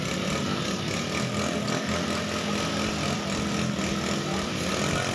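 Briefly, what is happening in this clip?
Small motor scooter engines running steadily at low revs as the bikes creep forward at walking pace.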